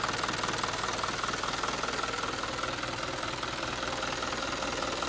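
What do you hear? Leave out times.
Mitsubishi 4M51 inline-four diesel engine of a Rosa minibus idling with a steady, even diesel clatter.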